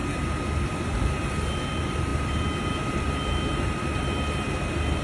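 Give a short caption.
Fire engine pump running steadily as it feeds a hose, with a low rumble, hiss and a constant high whine.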